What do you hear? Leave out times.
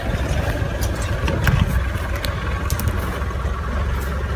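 Mitsubishi Pajero Sport SUV's engine running at low revs as it crawls over uneven ground, a steady low rumble with a few faint clicks.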